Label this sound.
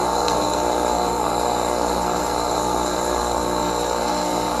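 aquarium pump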